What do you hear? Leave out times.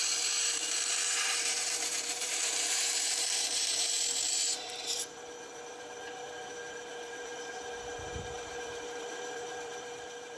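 Benchtop band saw running with a steady hum while its blade cuts through an old plastic dome light housing with a rasping noise.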